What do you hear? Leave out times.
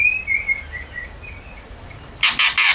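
Female white-rumped shama calling.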